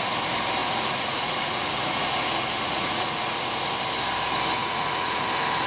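Countertop blender motor running steadily at full speed, puréeing cooked leeks and potatoes with butter for soup. Near the end its whine starts to drop in pitch as the motor winds down.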